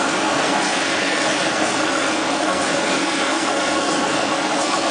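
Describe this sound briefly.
Factory machinery running: a steady, loud mechanical din with a constant high whine throughout.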